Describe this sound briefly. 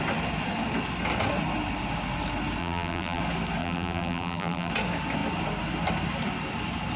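Volvo excavator's diesel engine running steadily as the machine digs, with scattered knocks of the bucket against soil and stones.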